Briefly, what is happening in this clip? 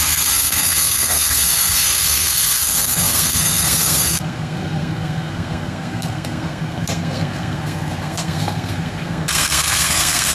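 Chicken strips and vegetables sizzling as they stir-fry in oil in a nonstick pan.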